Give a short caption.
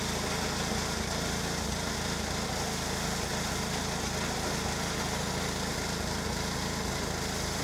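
Small single-cylinder petrol engine running steadily under load, driving a homemade grain thresher as guinea corn (sorghum) heads are fed through it, with the threshing drum rattling.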